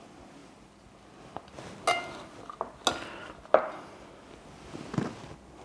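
Metal tongs clinking against a ceramic salad bowl and plate while salad is served: about four sharp clinks with a brief ring, the first about one and a half seconds in.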